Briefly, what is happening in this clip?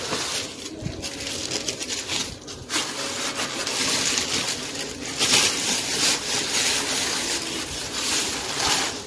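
Tissue paper and plastic wrapping rustling and crinkling as they are unwrapped by hand in a shoebox.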